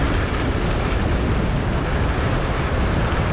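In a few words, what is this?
wind noise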